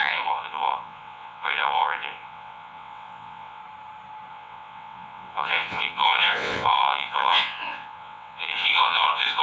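People talking, with a quieter pause in the middle where only a faint steady hum and hiss remain, and one brief sharp knock about six seconds in.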